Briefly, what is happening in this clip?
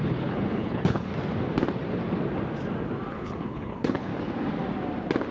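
Aerial firework shells bursting: about six sharp bangs at uneven intervals, over steady background noise.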